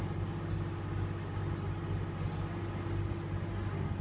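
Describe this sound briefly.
Engine of a holiday ride train running steadily, a constant low drone with no change in speed.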